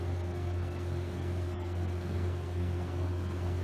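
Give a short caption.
A yacht's engine drones steadily under way, a constant low hum over the hiss of water rushing past the hull.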